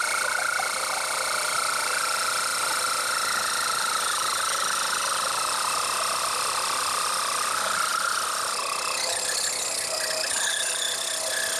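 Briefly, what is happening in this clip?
Corded electric drill running steadily with a diamond-tipped hole-cutter bit grinding into the fired clay base of a pot.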